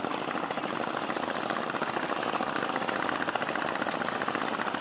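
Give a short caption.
Boat engine running steadily with a fast, even chugging beat.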